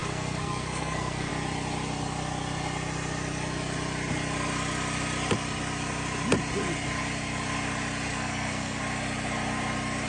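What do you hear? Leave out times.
An engine running steadily at constant speed, a continuous even drone.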